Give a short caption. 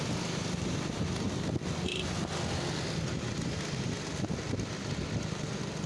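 Motorbike engine running at a steady cruise as it rides along a road, with wind buffeting the microphone.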